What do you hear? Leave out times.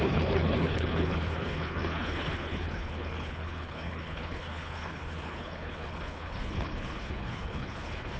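A motor passing by.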